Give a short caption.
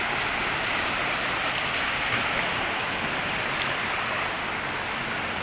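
Floodwater flowing and washing across a flooded street, a steady rushing noise.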